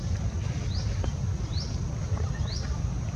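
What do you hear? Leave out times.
Forest ambience.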